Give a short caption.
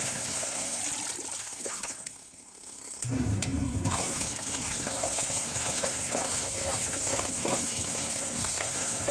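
Zeny portable washing machine running its wash cycle, the motor humming and water churning and sloshing in the tub.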